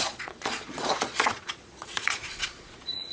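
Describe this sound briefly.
Sheets of cardstock and paper being handled on a cutting mat: a busy run of crisp rustles, slides and light clicks as pieces are picked up, shifted and laid down.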